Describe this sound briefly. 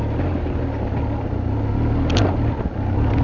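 BMW R1200 GS boxer-twin engine running at low, steady trail speed on a rough dirt track, with a few sharp knocks from the bike over the ground.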